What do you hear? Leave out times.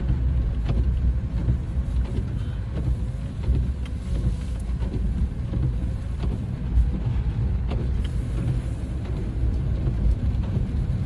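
Steady low rumble of a car's engine and tyres, heard from inside the cabin as it rolls slowly over wet pavement.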